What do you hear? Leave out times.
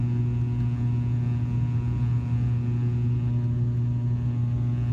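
ATR 72-600's turboprop engines and six-bladed propellers, heard from inside the cabin at climb power just after take-off: a loud, steady low drone from the propeller blades with a set of steady higher tones above it.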